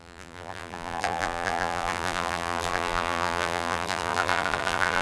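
Rain falling, with scattered drops ticking sharply on a nearby surface. It fades in from a brief silence at the start and is steady by about one and a half seconds in.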